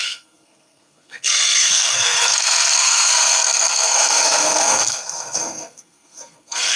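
Wood lathe turning: a gouge cutting into the end of a spinning wooden blank, hollowing it out, with a dry, high-pitched scraping and shaving noise. The cut comes in three spells, stopping for about a second just after the start and for about a second and a half near the end.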